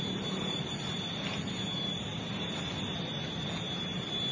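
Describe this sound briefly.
A steady high-pitched drone runs throughout.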